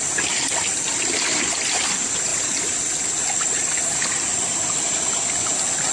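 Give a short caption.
Shallow river water trickling, with light splashes from hands working in it, over a steady high hiss.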